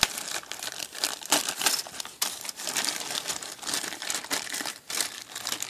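Thin clear plastic bag crinkling continuously as hands handle it and open it to get at the plastic model-kit sprues inside, in a dense run of small crackles.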